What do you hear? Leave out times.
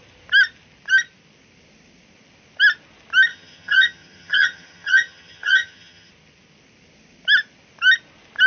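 Toucan calling.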